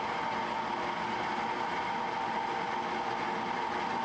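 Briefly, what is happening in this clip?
Small benchtop metal lathe running steadily with a high-pitched whine while its tool takes a cut along a mild steel round bar, heating the cut.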